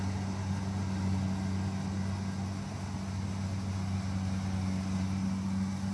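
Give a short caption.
Kubota DC-70 rice combine harvester running steadily while cutting rice, a constant engine hum.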